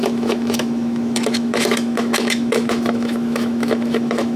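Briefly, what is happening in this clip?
Scattered clicks and knocks of hard plastic parts and tools as a car jump starter's housing is worked apart, bunched in several short flurries, over a steady low hum.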